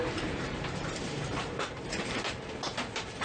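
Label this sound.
cabin chime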